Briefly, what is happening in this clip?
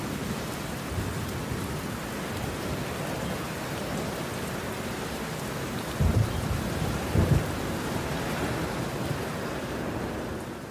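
Heavy rain falling steadily, with thunder rumbling low again and again.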